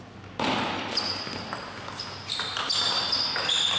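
Table tennis rally: the ball clicking off the bats and table in quick succession, starting about half a second in, with players' shoes squeaking on the court floor.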